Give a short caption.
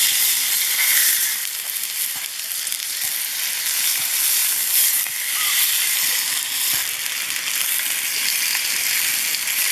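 A thick beef steak sizzling steadily in a forged iron frying pan as it sears in fat and melting butter, with occasional scrapes and taps of metal tongs against the pan.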